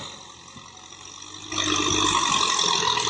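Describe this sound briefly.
Compact tractor running as it pulls a rotary tiller through dry soil.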